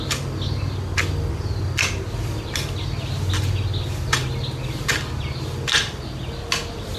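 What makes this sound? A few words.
weed chopping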